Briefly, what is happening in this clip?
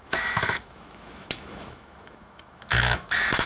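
Laptop parts and tools being handled on a repair bench: scattered light clicks.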